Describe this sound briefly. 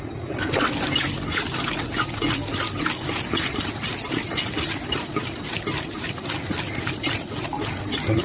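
Wet squishing and crackling of raw meat strips being mixed by hand with salt, chilli powder and turmeric. This stops abruptly and a quick, regular high chirping takes over.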